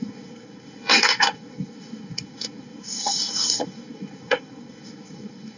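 Metal knitting needles clicking against each other as stitches are knitted: a quick cluster of three clicks about a second in, a single click past the middle, and a few faint ticks, with a brief soft rustle just after halfway.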